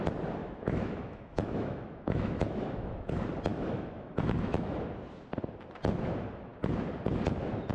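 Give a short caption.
Fireworks and firecrackers going off all around in dense, overlapping volleys.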